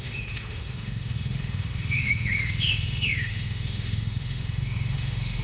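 Water from a hose running steadily onto the soil of a potted bonsai, washing the packed growing medium away from its roots, with a low rushing sound. A few short bird chirps come around the middle.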